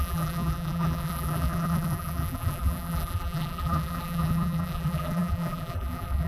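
Steady low ambient drone with a thin high tone on top: the sound-design soundtrack of a stage-show teaser.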